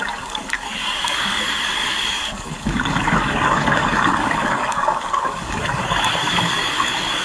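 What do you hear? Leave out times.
A scuba diver breathing through a regulator underwater. Each breath is a short hiss of inhalation.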